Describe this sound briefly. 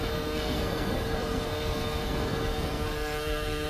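Two-stroke engine of a Puch Maxi Luxe moped with a chambered expansion pipe, running at a steady pitch while cruising.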